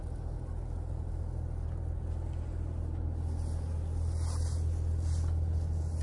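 Diesel railcar's engine running with a steady low rumble, heard from inside the carriage. It grows a little louder about halfway through.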